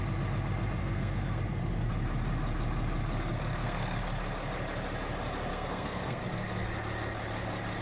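The Peterbilt semi's Caterpillar six-cylinder turbo diesel idling steadily, left running after a long sit to charge its weak batteries.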